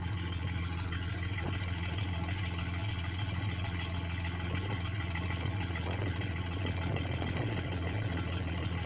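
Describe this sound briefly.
A river boat's engine running steadily, heard from on board as a loud, unbroken deep hum.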